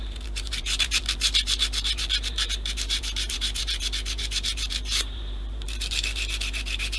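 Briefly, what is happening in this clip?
Fast, even rasping rub close to the microphone as hands handle and work rigging thread on a model ship.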